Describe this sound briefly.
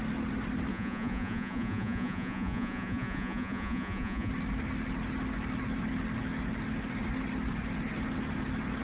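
Steady low hum under a faint, even hiss, with no distinct events.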